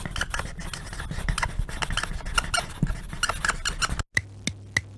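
Pencil scribbling on paper, a dense run of scratchy strokes. About four seconds in it cuts off and gives way to sharp clicks, about three a second.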